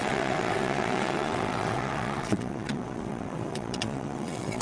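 Steady mechanical rumble and hum on a ferry's enclosed vehicle deck. There is a single sharp knock about halfway through, then a few light clicks.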